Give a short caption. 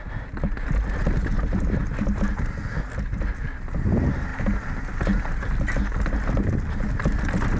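Mountain bike descending a rocky dirt trail: tyres crunching over dirt and rock with frequent knocks and rattles from the bike, under heavy wind noise on the microphone.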